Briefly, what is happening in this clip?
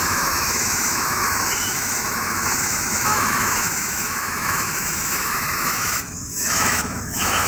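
Gravity-feed compressed-air spray gun hissing steadily as it sprays yellow paint.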